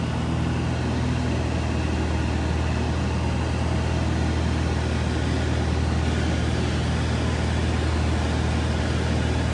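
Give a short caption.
Van's RV-10 light aircraft's piston engine and propeller running steadily in cruise, a loud, even low drone heard inside the cabin.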